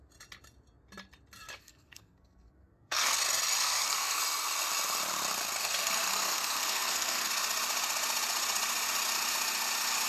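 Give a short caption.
A few faint clicks.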